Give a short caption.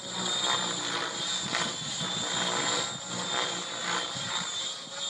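Align T-Rex 700 electric RC helicopter in aerobatic flight: a steady high motor whine over buzzing, whooshing rotor-blade noise that swells and sweeps as it manoeuvres. The VBar governor holds the rotor head near 1850 rpm, so the whine only wavers slightly.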